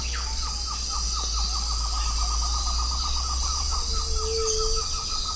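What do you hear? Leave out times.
Tropical rainforest ambience at daybreak: steady high insect buzzing and trilling.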